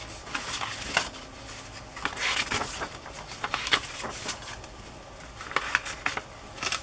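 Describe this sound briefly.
Paper being handled.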